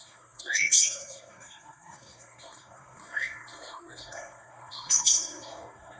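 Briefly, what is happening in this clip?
Black-capped lory calling.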